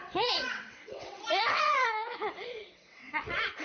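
Young children's voices laughing and exclaiming in three high-pitched bursts, with no clear words.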